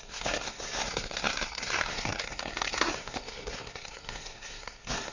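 Clear plastic packaging around a strip of bagged diamond-painting drills crinkling and crackling as hands handle and open it. The crackle is densest for about the first three seconds, then quieter, with another short burst near the end.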